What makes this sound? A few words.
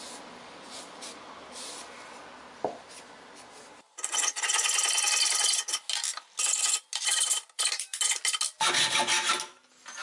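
hacksaw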